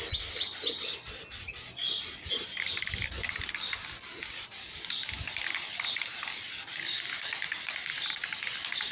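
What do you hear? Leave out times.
Aerosol spray paint can hissing in one long continuous spray.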